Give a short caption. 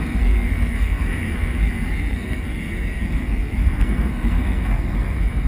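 Kayak paddling heard from a camera on the boat: paddle strokes and water splashing against the hull over steady wind rumble on the microphone.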